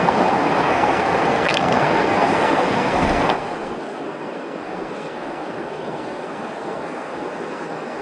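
River water rushing over rocks, a steady rush that is loud and close at first, then drops suddenly to a quieter rush a little under three and a half seconds in.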